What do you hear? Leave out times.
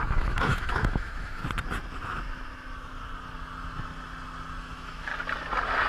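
A few sharp knocks and bumps from the camera being handled.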